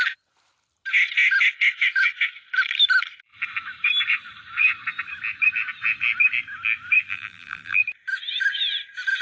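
A chorus of ducks calling, many rapid chattering and squawking calls overlapping. The calls break off abruptly for under a second just after the start, then resume.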